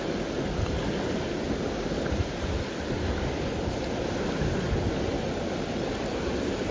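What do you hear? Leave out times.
Steady rushing of river water running over rapids.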